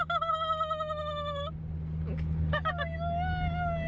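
A woman's voice holding two long, high notes, each a second or more with a slight waver, the second starting a little under a second after the first ends. A steady low car hum runs beneath.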